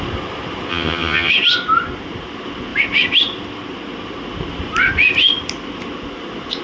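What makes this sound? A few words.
parakeet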